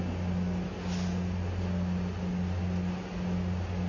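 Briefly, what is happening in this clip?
Banana chips frying in an industrial deep fryer.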